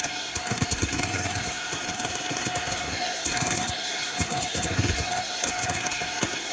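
Electric hand mixer running steadily with a motor whine, its twin beaters whipping egg whites and sugar into a stiff meringue in a glass bowl. A rapid patter of small clicks runs under the whine.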